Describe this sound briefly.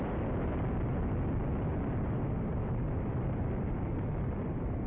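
Parkzone Radian's electric motor and propeller running at full power, heard from a camera on the plane's nose and buried in heavy wind rush on the microphone. It starts abruptly as the glider is thrown into the air.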